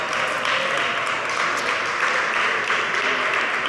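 Applause: many people clapping together at a steady level, a dense run of small claps that lasts throughout.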